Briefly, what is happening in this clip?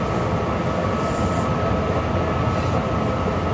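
Long Island Rail Road M3 electric multiple-unit train running at speed, heard from inside the rear car: steady rail and running noise with a thin high whine.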